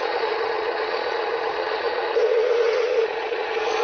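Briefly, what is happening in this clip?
Small electric motor and gearbox of a radio-controlled wheel loader whining as it drives, with a gritty scraping over it.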